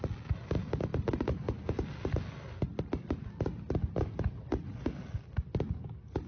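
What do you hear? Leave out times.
Fireworks display.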